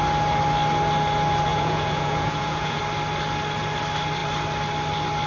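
Steady whir of a small electric blower fan with a thin, constant whine over it: the battery-powered fan that keeps an inflatable T. rex costume blown up.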